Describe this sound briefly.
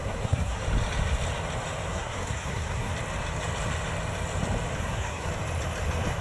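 Combine harvester's diesel engine running steadily, a continuous low rumble.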